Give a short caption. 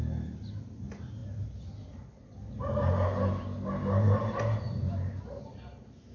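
A dog barking in short bursts, several times, over a steady low rumble of traffic from outside.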